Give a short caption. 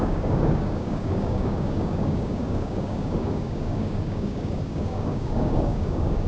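Thunder breaks suddenly and rolls on in a long, deep rumble that swells and fades several times.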